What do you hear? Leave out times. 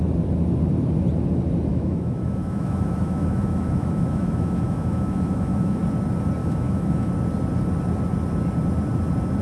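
Steady cabin noise of a Boeing 737-900ER in cruise: the even low rumble of its CFM56-7B engines and the airflow around the fuselage.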